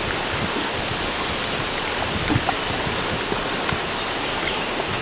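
Steady hiss of outdoor river ambience with wind, with a couple of faint knocks about two and a half seconds in.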